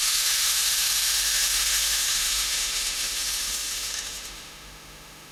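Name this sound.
hiss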